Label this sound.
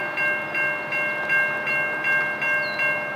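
crossing bell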